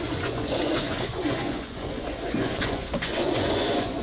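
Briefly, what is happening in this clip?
Hand milking: squirts of milk from a cow's teats hitting the froth in a half-full steel bucket, in a steady rhythm as the hands strip the teats.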